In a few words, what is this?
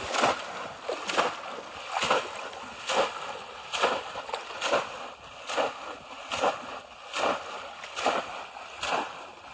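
water splash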